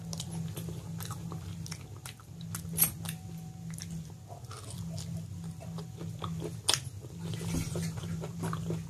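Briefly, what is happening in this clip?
Close-up chewing and biting as a person eats rice pilaf and dry mutton curry by hand, with frequent sharp mouth clicks throughout.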